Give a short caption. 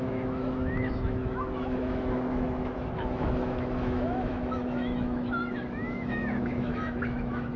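A steady low engine drone, holding the same pitch throughout, under the scattered voices of people in a crowded park.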